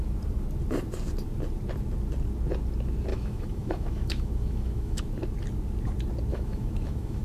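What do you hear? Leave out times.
Close-up chewing of grilled cuttlefish: short mouth clicks and smacks scattered irregularly, over a steady low hum.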